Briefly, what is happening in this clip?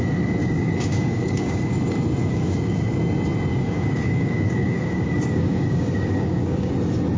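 Steady jet noise of an Airbus A321-211 in flight: a dense, even rumble of its engines and airflow.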